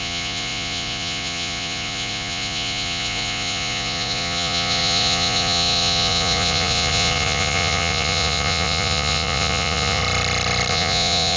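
Homemade Adams-style linear motor driving a thermal lag engine's piston through a rod, running as a heat pump with a steady hum. It grows louder about four and a half seconds in.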